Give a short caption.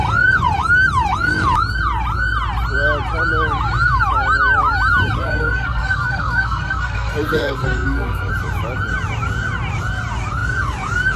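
Police car siren on a fast yelp.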